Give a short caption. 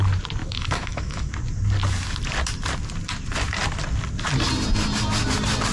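A paint-spattered protective sheet being crinkled and handled.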